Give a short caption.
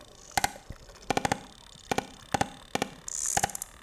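Sperm whale clicks recorded underwater.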